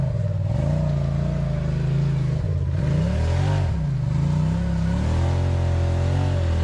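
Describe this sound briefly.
Off-road side-by-side UTV engine running and revving, its pitch rising and falling as the throttle changes.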